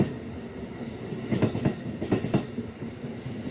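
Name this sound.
passenger train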